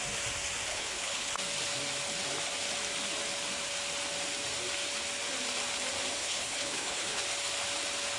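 Steady hissing noise with a faint steady tone running under it and faint voices in the background; one short click about a second in.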